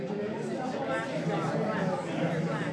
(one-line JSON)
{"title": "The Albatros pub - Berkeley", "date": "2010-11-18 18:10:00", "description": "The Albatros pub in Berkeley", "latitude": "37.87", "longitude": "-122.29", "altitude": "15", "timezone": "America/Los_Angeles"}